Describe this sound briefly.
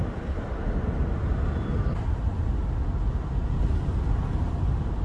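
Steady low road and engine rumble of a Mercedes-Benz 190E (W201) heard from inside its cabin while it drives along at cruising speed.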